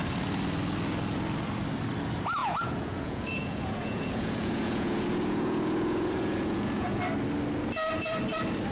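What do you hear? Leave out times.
A long line of motorcycles riding past at low speed, their engines making a steady, dense noise. Short horn toots sound now and then.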